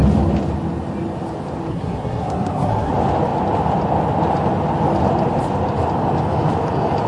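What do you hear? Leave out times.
Cabin noise inside a coach bus at highway speed: a steady engine and road drone.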